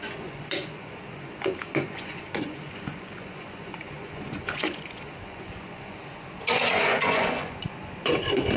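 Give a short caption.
A metal ladle stirs soup in a stainless steel pot, giving scattered single clinks and knocks against the pot, with liquid sloshing.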